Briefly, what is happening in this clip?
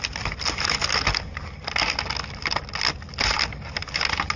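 Cardboard toy box and its plastic packaging being handled and opened.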